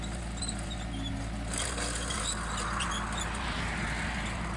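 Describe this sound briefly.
Hyundai crawler excavator's diesel engine running steadily under load as its hydraulic chain ditching attachment cuts a trench in soil.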